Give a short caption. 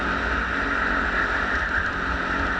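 A go-kart engine running steadily as the kart laps, with wind on the microphone and the level briefly dipping a few times.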